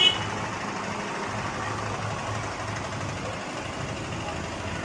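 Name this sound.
vehicle engine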